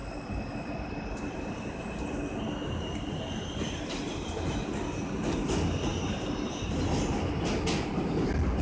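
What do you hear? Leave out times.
R160 subway train pulling out of a station and gathering speed into the tunnel. A thin motor whine edges up in pitch over the rumble of wheels on rail.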